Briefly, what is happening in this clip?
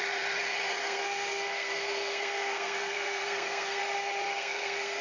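CNC router spindle running at a steady high whine while its bit carves a relief pattern into a wooden door panel. The cutting hiss swells and fades as the bit moves through the wood.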